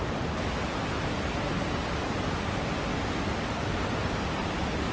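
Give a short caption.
Steady, even rushing of a large indoor waterfall, a constant wash of falling water with no breaks.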